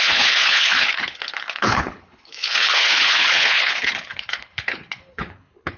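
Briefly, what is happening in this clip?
Fireworks display firing: rapid cracks and bangs with long stretches of dense crackling hiss.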